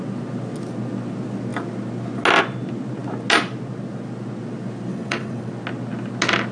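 Small metal parts clicking and tapping against the opened iPhone 4's metal chassis and shield plate during reassembly: three loud, short metallic clicks about two, three and six seconds in, with fainter ticks between them.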